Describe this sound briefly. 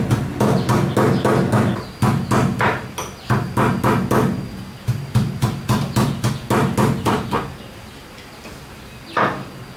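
Wooden pestle pounding chopped greens in a small ceramic bowl.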